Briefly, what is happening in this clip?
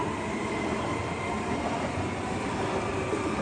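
An S-Bahn electric multiple unit running past on the rails. Its traction motors give a high whine that rises slowly in pitch, over a rumble and rattle of wheels on track.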